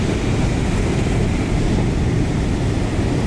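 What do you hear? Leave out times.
Steady rumble of wind buffeting the microphone, mixed with the wash of ocean surf.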